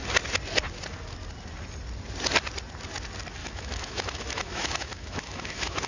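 Lit fuses of anar fountain firecrackers sputtering and crackling, with scattered sharp crackles. A hiss builds near the end as the fountains begin to catch.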